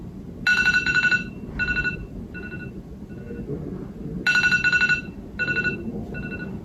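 Smartphone alarm going off: bursts of rapid high-pitched beeping, one longer burst followed by three shorter, fainter ones, the pattern repeating twice.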